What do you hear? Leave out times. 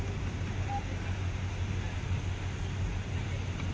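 Steady outdoor rush of waterfalls mixed with wind on the microphone, heaviest in a low rumble.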